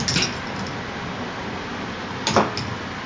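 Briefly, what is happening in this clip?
K'nex ball machine running: plastic balls clattering through the track pieces in a scattering of short clacks.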